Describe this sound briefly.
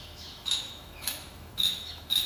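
A quartz crystal skull clicking sharply against a granite countertop as it is turned by hand.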